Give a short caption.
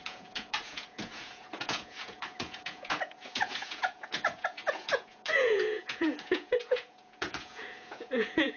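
Golden retriever playing with a plush toy: a dense, irregular run of rustling, clicking and soft knocks as it mouths and shakes the toy on carpet. A few short vocal sounds that rise and fall break in, and a faint steady tone runs underneath.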